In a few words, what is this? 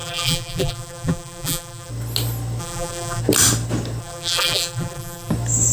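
tweezers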